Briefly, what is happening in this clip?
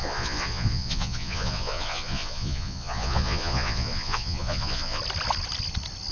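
Knocks and scrapes of a plastic fishing kayak and its gear as a person climbs aboard and settles into the seat, over a low rumble. A steady high-pitched whine runs in the background.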